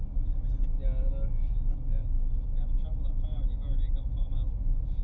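Car driving along a road, heard from inside the cabin: a steady low rumble of engine and road noise throughout, with faint indistinct voices over it.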